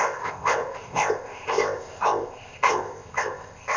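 A dog barking in a steady series of about eight short, loud barks, roughly two a second.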